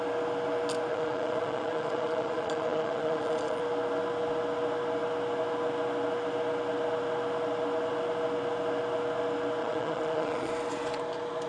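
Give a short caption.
Steady electric hum of workbench fan equipment, with a steady mid-pitched tone and an even hiss.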